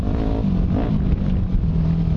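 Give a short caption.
Yamaha YZ250F four-stroke single-cylinder dirt-bike engine revving up and falling back repeatedly as the bike rides past.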